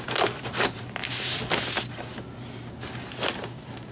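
Paper handling: a large paper envelope rustling as stamp album pages slide out of it. There are a few sharp crinkles in the first second and a longer sliding rustle just before the middle.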